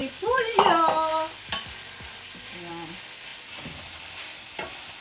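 Shredded cabbage stir-frying in a sizzling pan with chicken and vegetables, stirred with a plastic spatula, with a couple of sharp knocks of the spatula.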